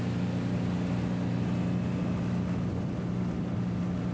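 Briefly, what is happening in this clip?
Boat engine running under way with a steady low hum, over the rush of water from the wake.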